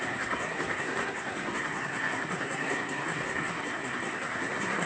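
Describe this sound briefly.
Helicopter turbine engine and rotor running, heard from inside the open cabin: a steady loud mechanical din with a constant high whine.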